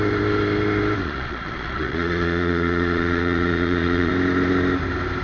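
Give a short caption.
Motorcycle engine running steadily while riding.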